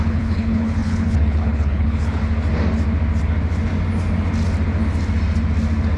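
A steady low machine drone, like an engine or compressor running, under repeated scrapes of a large knife blade drawn along a sailfish's skin to strip off its scales.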